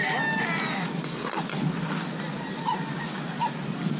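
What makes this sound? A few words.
rooster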